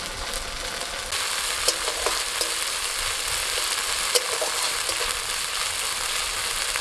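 Chopped onions and ginger-garlic paste sizzling in hot oil in a metal kadai, with a metal spatula scraping and clinking against the pan as it is stirred. The sizzle gets louder about a second in.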